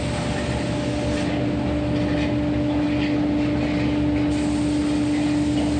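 Workshop machinery running with a steady, loud, low-pitched hum. A high hiss over it drops out for about three seconds, starting about a second in, then returns.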